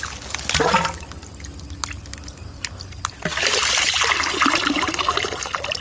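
Water trickling and pouring out of a PVC eel-trap tube as it is tipped up to drain, heaviest in the second half. A few knocks from handling the pipe come near the start.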